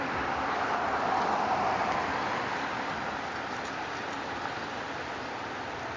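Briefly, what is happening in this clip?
Street traffic noise.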